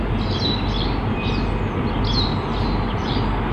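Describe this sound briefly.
Small birds chirping over and over, over the steady low rumble of EMD G22AR diesel locomotives moving slowly at low power.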